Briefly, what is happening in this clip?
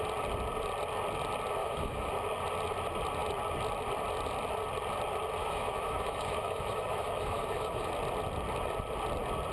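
Steady rush of wind and road noise on a handlebar-mounted GoPro Hero HD while riding a road bike at speed in a group.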